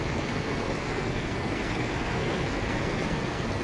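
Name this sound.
rain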